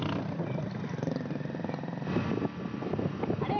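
Hero Splendor motorcycle's single-cylinder four-stroke engine running steadily, heard from the rider's seat.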